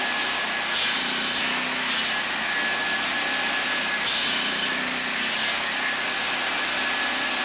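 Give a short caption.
A 13 hp gasoline engine running steadily and driving a 700 mm swing-table circular saw, with a steady high whine. The blade cuts through firewood in short bursts.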